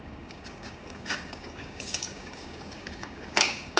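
A small cardboard makeup box being opened and handled: scattered scrapes and clicks of cardboard and packaging. The loudest comes about three and a half seconds in, with another just after.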